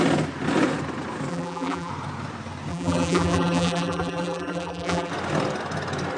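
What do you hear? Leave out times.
Brasier veteran racing car's engine running, with uneven bursts of revving.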